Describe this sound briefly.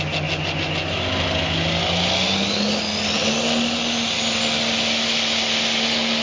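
Turbocharged diesel pulling tractor idling at the starting line with a high whine slowly climbing in pitch.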